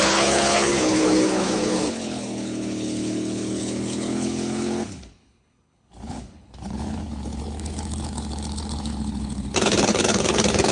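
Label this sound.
drag racing engine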